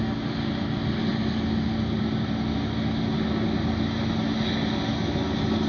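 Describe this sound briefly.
John Deere self-propelled forage harvester chopping maize and blowing the silage into a tractor-drawn trailer alongside.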